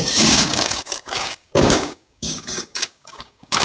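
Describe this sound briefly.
Packaging being handled: a string of irregular rustles, scrapes and knocks from cardboard, plastic wrap and a styrofoam cooler.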